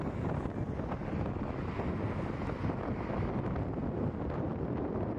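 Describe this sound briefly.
Strong gusty wind buffeting the microphone, a loud, steady rush with no clear tone in it.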